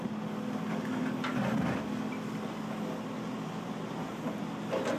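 Diesel engine of a Sumitomo hydraulic excavator running steadily under digging load. A short louder burst of noise comes about one and a half seconds in, and a smaller one near the end, as the bucket works the soil.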